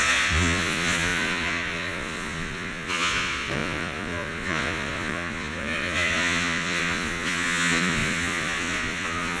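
Ice hockey play in a rink: skate blades scraping the ice and sticks and puck knocking, with several thuds, the strongest about half a second in, and distant shouting voices.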